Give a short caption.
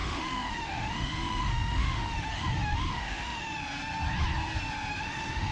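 FPV quadcopter's brushless motors and propellers whining, the pitch wavering up and down as the throttle changes, heard close from the camera mounted on the drone itself.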